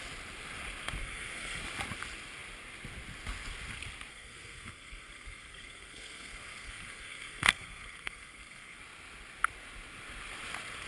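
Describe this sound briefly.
Rushing whitewater of a mountain creek heard from a kayak's deck.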